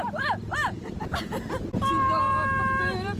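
A woman crying out in short rhythmic 'oh's, then a long held yell about two seconds in. Underneath is the steady low hum of the small ride car's engine.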